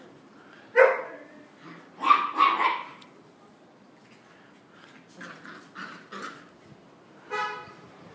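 Puppies, one a Jagdterrier, barking as they play-fight: a loud sharp bark about a second in, a quick run of barks around two and a half seconds, softer barks near six seconds, and a short high yelp near the end.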